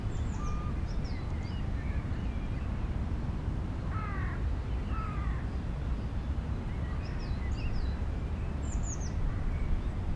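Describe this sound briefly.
Woodland birds calling faintly over a steady low background rumble: two pairs of short downward-sliding calls, and scattered high, thin chirps.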